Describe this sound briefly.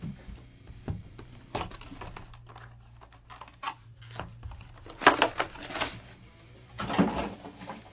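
A cardboard trading-card hobby box being torn open and its packaging handled.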